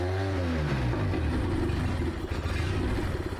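A 2009 Mercury 9.9 hp four-stroke outboard (two-cylinder) running briefly. It revs up and back down in the first second, then runs on steadily and a little unevenly. It is running on a squirt of starting fluid while its rebuilt mechanical fuel pump is tested by pumping fuel into a bag instead of the carburettor.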